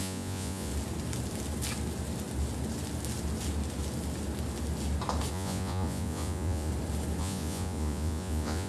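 Minced beef frying in a non-stick wok while a wooden spatula stirs and scrapes through it, with scattered light clicks of the spatula against the pan over a steady sizzle and low hum.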